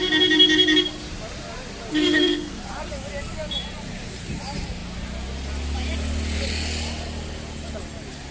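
Vehicle horn sounding twice, a one-second blast and then a shorter one, followed from about five seconds in by the low rumble of a vehicle engine.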